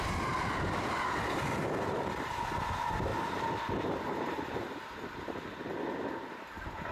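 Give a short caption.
JR West limited-express electric train approaching and passing at speed.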